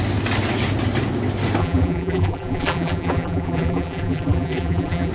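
Shop room tone: a steady low hum, with a few short rustles and clicks as goods and plastic bags are handled at the counter.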